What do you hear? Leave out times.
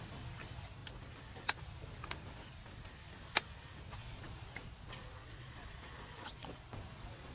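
Irregular sharp clicks and ticks, about half a dozen.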